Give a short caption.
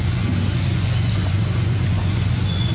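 A steady low hum like a running motor, under a constant hiss, with a few brief high chirps.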